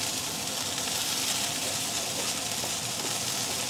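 Cubed potatoes frying in bacon fat in a cast iron skillet, with the lid off so they crisp up: a steady sizzle.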